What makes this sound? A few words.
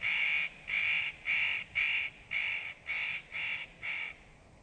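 nutcracker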